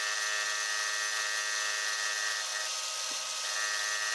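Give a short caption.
Milling machine with a thread-milling attachment running at a steady speed, giving a steady whine as a rotating cutter mills a thread on a workpiece that turns slowly in the attachment's three-jaw chuck.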